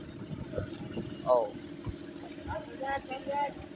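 A boat engine running steadily, a low even hum with a fine pulsing beat, under faint voices.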